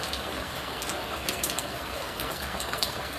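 Heavy rain falling: a steady hiss with scattered sharp ticks of drops striking nearby surfaces.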